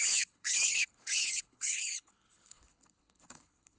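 European rabbit caught in a wire cage trap, screaming in distress: four loud, high shrieks in quick succession that stop about two seconds in. A few faint knocks follow.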